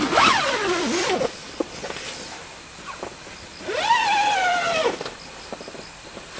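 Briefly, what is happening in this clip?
Tent door zipper pulled shut in two long runs.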